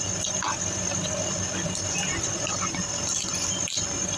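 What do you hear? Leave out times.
Close-up eating sounds.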